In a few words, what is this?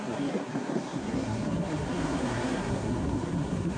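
train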